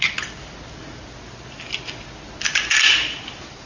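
A hen's egg being cracked and its shell pulled apart over a stainless steel bowl: a few short cracks and clicks just after the start, then a louder cluster of sharp clicks about three seconds in.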